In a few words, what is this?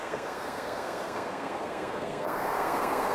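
surf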